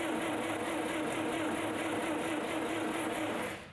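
GAZ-69's starter motor cranking the engine steadily at a constant pitch without it catching, then stopping abruptly near the end: the engine will not start.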